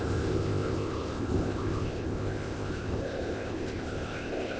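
Steady machine noise: an even rushing hiss with no clear beat and no pauses.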